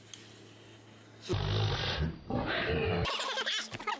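A loud, rough roar of about two seconds, starting about one and a half seconds in, after a quiet stretch.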